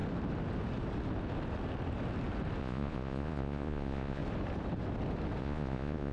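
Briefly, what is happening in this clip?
Steady rush of wind and road noise from a motorcycle cruising at highway speed, heard from the rider's own bike.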